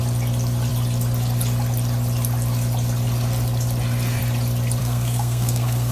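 Water trickling and dripping in an aquarium tub with a sponge filter, over a steady low hum. Faint small ticks, like bubbles or drops, are scattered through it.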